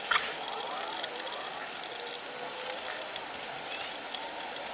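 Scattered small clicks and rattles as a hydrofoil mast adapter and its screws are handled and fitted onto the mast by hand.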